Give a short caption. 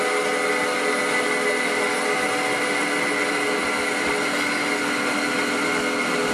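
CXK32-series CNC lathe machining a screwdriver bit.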